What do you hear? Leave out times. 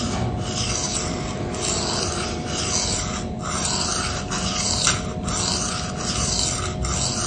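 Knife blade of 14C28N steel being slid back and forth across a coarse Venev resin-bonded diamond sharpening stone with light pressure.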